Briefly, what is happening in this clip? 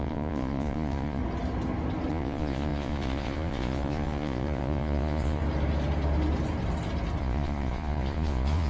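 Scania K94UB bus heard from inside the cabin while under way: its rear-mounted 9-litre Scania DC9 turbo diesel runs with a strong low drone, and a whine rises in pitch as the bus gathers speed.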